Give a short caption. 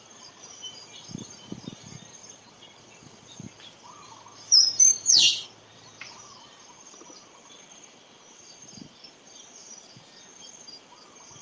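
Squirrel calling.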